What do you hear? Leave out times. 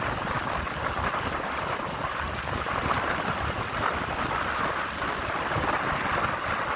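Wind rushing over the microphone of a moving vehicle, with steady road and engine noise.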